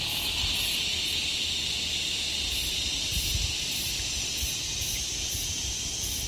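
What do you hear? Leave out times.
Steady chorus of summer insects.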